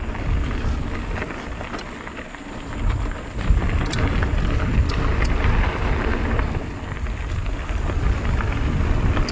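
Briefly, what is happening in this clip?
Mountain bike riding a dirt singletrack, heard from a camera mounted on the rider: wind rumbling on the microphone over a steady crackle of knobby tyres on dirt and leaves, with frequent clicks and rattles from the bike.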